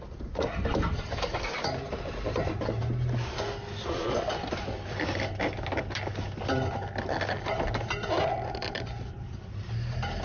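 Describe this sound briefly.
Scattered metal clicks, knocks and scrapes of a hand tool and parts being worked as a replacement condenser fan motor is fastened into its fan grille, over a steady low hum.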